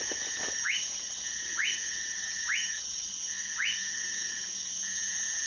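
Orinoco lime tree frog (Sphaenorhynchus lacteus) calling: four short, rising whistle-like notes about a second apart, over a steady high-pitched background drone.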